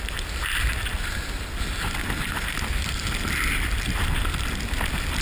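Snowboard gliding and turning through deep powder snow: soft swishing of snow, a brief louder rush about half a second in, over a low wind rumble on the microphone.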